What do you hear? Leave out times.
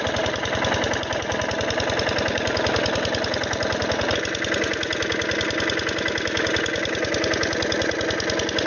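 Irrigation pump engine running steadily with a rapid, even knock, watering a paddy field.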